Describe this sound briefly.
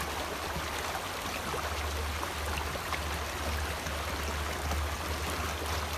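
Shallow, rocky creek running over stones in a steady rush of water. A low rumble comes and goes underneath.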